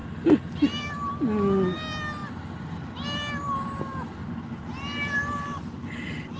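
Orange tabby cat meowing over and over, about five drawn-out meows in a row. The cat is very hungry and is begging for food.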